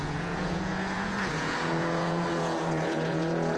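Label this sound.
rally car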